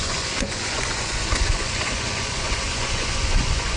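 Wind rumbling on the microphone over a steady hiss, with one sharp click about half a second in from the baitcasting reel being worked for a cast, and a couple of faint ticks a second later.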